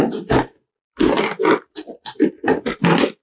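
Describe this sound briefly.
Packaging being handled and moved about: a busy run of short crinkles, crunches and knocks from the box and its insert tray holding the curling-wand barrels.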